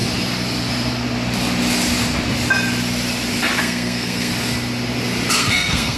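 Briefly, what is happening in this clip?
Steady low machine hum in a steel furniture workshop, with scattered metallic clanks of square steel tube parts being handled.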